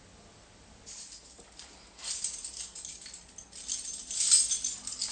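A bunch of keys on a ring jangling in a hand, in several bouts that grow louder, the loudest about four and a half seconds in.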